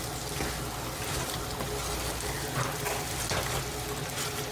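Wooden spatula stirring thick rava kesari, semolina cooked in plenty of ghee, in a pan on the stove: a faint steady sizzle with a few soft taps and scrapes of the spatula.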